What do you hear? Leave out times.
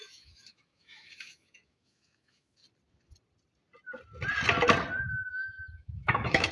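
Flat stone laying in mortar: scattered clinks, knocks and cracks as pieces of slate-like natural stone are tapped, shaped and broken with a hammer, mixed with the scrape of a shovel and trowel in wet sand-cement mortar.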